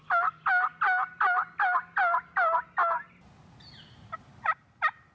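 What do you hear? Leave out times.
A hand-worked turkey call making hen yelps.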